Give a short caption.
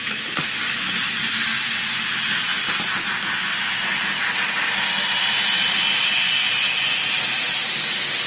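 Model train rolling along the layout's track: a steady hiss and rattle of small wheels on rail, with a few sharp clicks.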